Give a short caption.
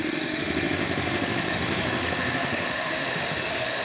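Electric hand mixer running steadily, its beaters whisking batter in a glass bowl.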